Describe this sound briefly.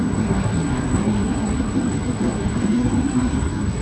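Fire engine's diesel engine running as the truck pulls out and drives off.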